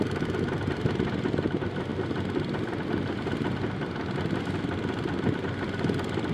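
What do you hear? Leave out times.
Single-cylinder diesel engine of a two-wheel tractor (power tiller) running under load as it drives through paddy-field mud. Its note changes abruptly a few times.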